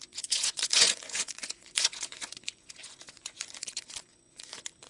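Foil trading-card pack wrapper crinkling and tearing as it is ripped open by hand. It is loudest about a second in and again at two seconds, then fades to light rustling after about four seconds.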